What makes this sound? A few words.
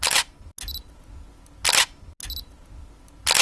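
camera shutter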